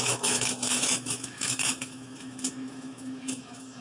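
Pyraminx puzzle being turned by hand: a quick run of light plastic clicks and rattles in the first two seconds, then a few scattered clicks, over a faint steady hum.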